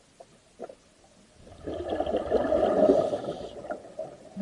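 Scuba regulator exhaust: a loud rush of exhaled air bubbling out underwater for about two seconds, starting a little under one and a half seconds in, after a few faint clicks.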